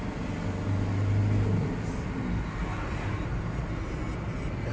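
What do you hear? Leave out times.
Engine and road rumble of a moving vehicle heard from inside its cabin.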